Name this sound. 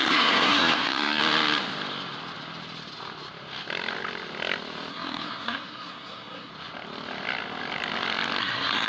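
motorcycle engine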